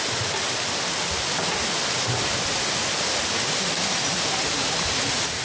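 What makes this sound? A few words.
background noise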